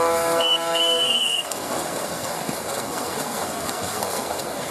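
A game buzzer sounding with a steady, horn-like tone that cuts off about a second in. Over its end a referee's whistle gives a short blast and then a longer one. After that there is a steady wash of splashing water from the swimmers.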